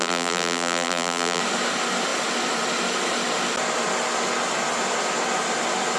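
Ninja Foodi Smart XL Grill's fan running with a steady whir and faint hum while it cooks.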